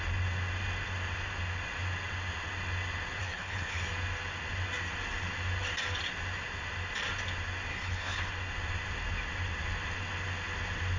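Compact track loader's engine running steadily while its hydraulic drive head screws a steel helical pile into the ground. Three sharp clicks come around the middle, about a second apart.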